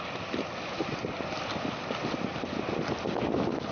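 Wind gusting on the microphone in short, irregular flutters over the steady low running noise of a small cargo ship coming in to the wharf.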